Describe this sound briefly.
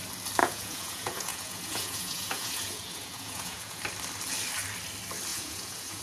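Raw chicken pieces sizzling as they fry in hot oil.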